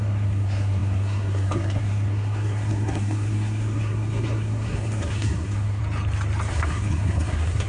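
Engine of an open off-road side-by-side vehicle running steadily while driving, a loud low drone with scattered small rattles and clicks over it.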